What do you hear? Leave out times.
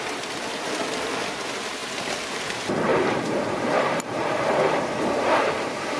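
Piton de la Fournaise's lava fountain erupting.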